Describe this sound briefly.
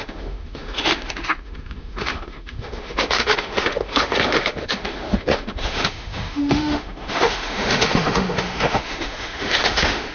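Plastic clamshell strawberry containers and cardboard boxes being handled and shifted, giving irregular clicks, crackles and rustles.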